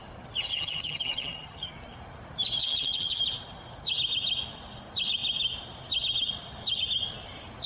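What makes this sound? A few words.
mockingbird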